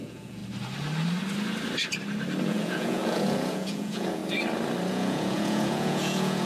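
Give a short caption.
Inside the cabin of a 2011 Chevrolet Caprice police pursuit car.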